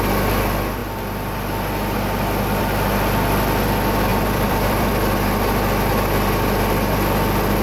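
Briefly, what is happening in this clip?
Freshly rebuilt Kohler K532 two-cylinder cast-iron engine of a John Deere 400 garden tractor running steadily at idle.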